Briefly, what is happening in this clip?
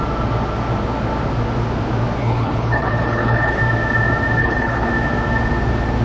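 Steady low hum of an electric subway train standing at the platform with its doors open.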